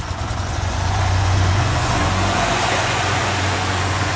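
Golf cart driving along: a steady low drone that grows louder over the first second or two and then levels off.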